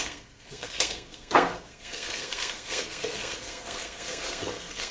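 Black plastic shipping bag rustling and crinkling as it is pulled open by hand, with two sharper crackles about a second in.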